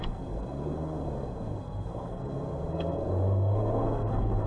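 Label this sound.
car horn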